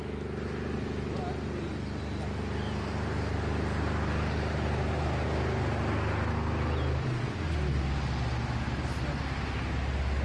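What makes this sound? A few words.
speech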